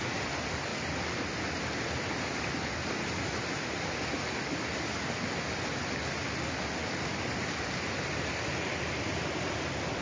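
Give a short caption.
Floodwater rushing down a street as a fast torrent, mixed with heavy rain: a loud, steady, unbroken roar of water.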